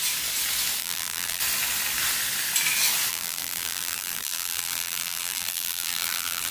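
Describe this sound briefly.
Pieces of tilapia sizzling as they fry in curry paste in a stainless steel wok.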